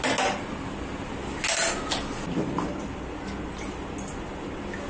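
Water splashed by hand onto the face while rinsing off shaving lather: three quick splashes at the start and a louder one just under two seconds in, followed by a couple of lighter ones.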